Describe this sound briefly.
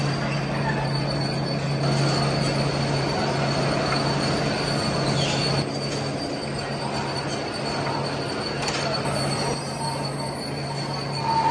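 Old Webster & Bennett (W&B) vertical turret lathe running, its tool cutting into a metal pulley blank.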